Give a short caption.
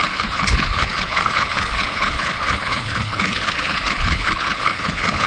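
Lego 7939 cargo train's Power Functions electric train motor whining steadily as it runs, with the wheels rattling over plastic Lego track.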